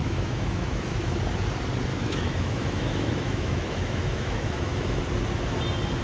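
Fast-flowing floodwater rushing and churning in a steady noise, with a single short click about two and a half seconds in.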